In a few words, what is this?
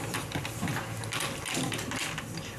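draughts pieces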